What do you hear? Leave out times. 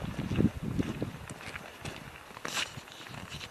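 Footsteps of hikers walking on a forest track, irregular thuds with the light tap and click of trekking poles.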